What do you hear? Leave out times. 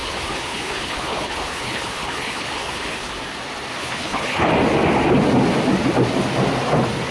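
Steady rain of a thunderstorm.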